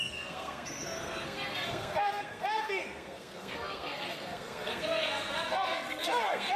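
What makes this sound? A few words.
shoe squeak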